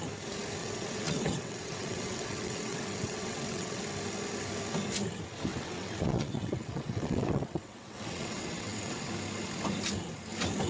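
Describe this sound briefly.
Hydraulic paper plate making machine running with a steady motor and pump hum.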